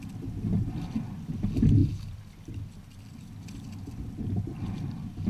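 A quad sculling boat under way: water rushing along the hull and wind on the microphone, swelling about once every four seconds with each oar stroke, with faint clicks from the oars and oarlocks.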